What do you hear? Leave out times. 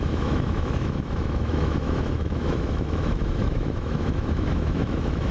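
Yamaha XTZ 250 Ténéré's single-cylinder engine running steadily at cruising speed, heard from the rider's position under a rush of wind and road noise.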